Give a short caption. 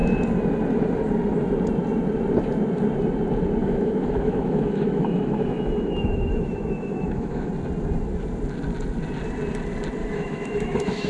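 Belt-drive electric skateboard's motors whining, the pitch rising and falling with speed, over the rumble of the wheels on pavement and wind on the helmet microphone.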